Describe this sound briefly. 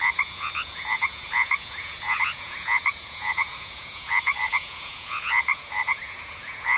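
Frogs croaking at night.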